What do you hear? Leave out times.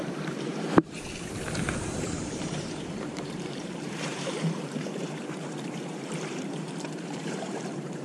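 Sea water washing against the rocks of a harbour breakwater, with wind on the microphone.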